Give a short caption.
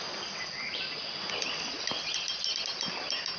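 Water splashing in bursts.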